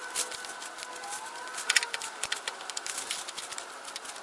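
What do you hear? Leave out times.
Black plastic garbage bag crackling and rustling as handfuls of pulled grass are pushed into it, in many short sharp crackles over a faint steady hum.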